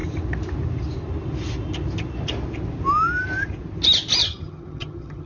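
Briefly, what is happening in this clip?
Rose-ringed parakeets calling.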